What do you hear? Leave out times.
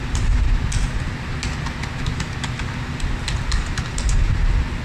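Typing on a laptop keyboard.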